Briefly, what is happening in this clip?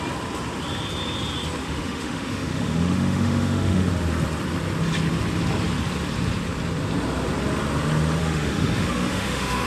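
Steady low outdoor rumble, like distant traffic, with men's voices calling out a few times.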